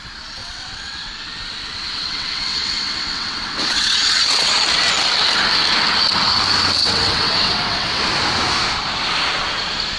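Traxxas Slash 2WD electric RC truck driving, its motor and drivetrain giving a steady high whine that grows louder about three and a half seconds in as it comes close. Three sharp knocks, about four and a half seconds in and twice more about two seconds later, as it lands its jumps on the mulch pile.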